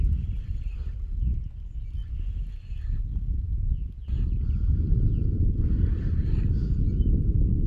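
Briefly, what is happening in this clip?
Wind buffeting the camera microphone: a steady low rumble that swells and dips, with faint higher chirps and ticks over it.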